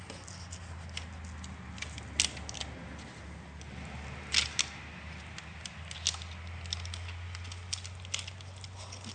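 Window tint film crinkling and ticking as it is handled and worked along the bottom of a car door window: scattered light clicks and crackles, the sharpest about two and a half and four and a half seconds in, over a steady low hum.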